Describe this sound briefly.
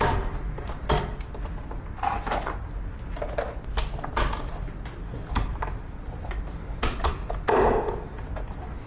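Large kitchen knife cutting through a giant lobster's shell and striking a wooden cutting board: irregular sharp knocks and clicks, with a few louder cracks.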